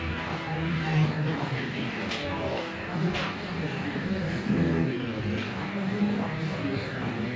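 People talking in the background over a steady noise, with a few light knocks.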